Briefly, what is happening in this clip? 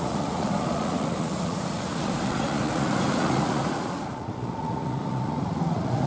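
Road traffic: cars passing on a wet road with a steady tyre hiss.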